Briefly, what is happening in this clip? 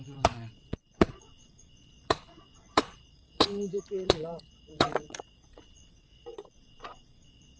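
Repeated sharp impacts of a tool striking something hard.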